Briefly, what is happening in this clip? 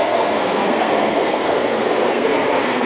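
Sagami Railway electric commuter train pulling out of a station, wheels running and clattering over the rails with a faint whine that shifts in pitch.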